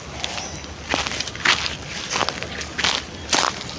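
Footsteps through undergrowth, about five uneven steps, faint.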